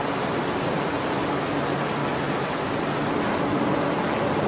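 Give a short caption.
E-2 Hawkeye's twin turboprop engines running steadily on the flight deck, a loud propeller drone made of several steady tones over a broad hiss.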